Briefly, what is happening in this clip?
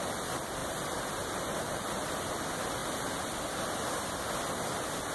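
Floodwater pouring over a dam and churning through whitewater rapids below it: a loud, steady roar of rushing water from a river in flood after heavy rain.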